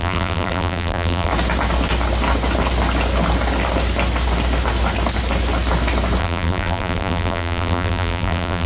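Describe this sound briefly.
Breaded pork cutlets deep-frying in hot oil in a frying pan: a dense, steady crackle of bubbling oil with occasional louder pops, starting as the first cutlet is lowered in.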